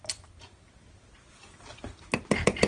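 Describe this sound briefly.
Measuring spoons and spice containers clinking and knocking as they are handled while seasonings are measured into a bowl: scattered sharp clicks.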